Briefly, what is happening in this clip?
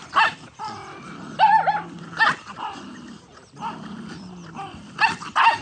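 Several dogs barking and snarling at one another as they squabble over a shared bowl of food, in short, sharp outbursts.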